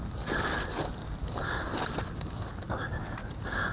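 Footsteps on dry grass: a few faint steps about a second apart.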